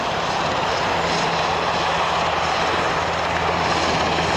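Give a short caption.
Italian Navy NH-90 NFH twin-turbine helicopter in flight: a steady, loud rush of rotor and turbine noise over a low hum.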